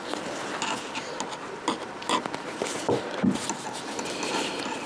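Soft rubbing and small clicks of a metal crochet hook and thick yarn being worked by hand close to the microphone, with two short louder knocks about three seconds in.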